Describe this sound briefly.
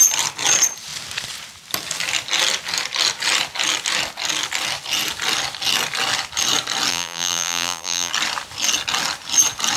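A ribbed metal pencil roller is rolled back and forth over wet fiberglass and resin, giving a rapid, continuous clicking rattle as it consolidates the laminate and squeezes the air out.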